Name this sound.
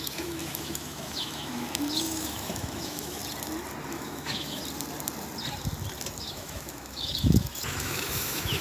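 motor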